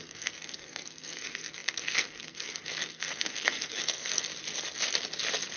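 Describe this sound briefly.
Clear plastic wrapping crinkling in irregular crackles as hands peel it off a small metal candle snuffer.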